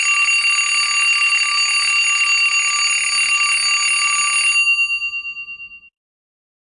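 Alarm clock bell ringing with a fast, loud metallic trill. It stops about four and a half seconds in, rings away over about a second, and then there is dead silence.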